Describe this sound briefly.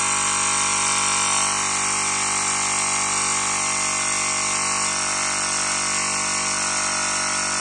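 Battery-powered portable diaphragm air compressor running continuously while inflating a bicycle tyre, a loud, steady hum with a fixed pitch.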